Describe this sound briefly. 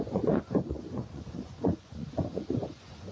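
Wind buffeting the phone's microphone in loud, irregular gusts.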